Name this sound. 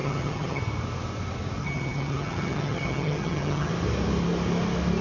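motorbike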